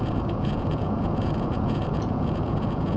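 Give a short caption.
Boeing 777 cabin noise in cruise flight: the jet engines and the airflow over the fuselage make a steady, deep, even rush heard from a window seat.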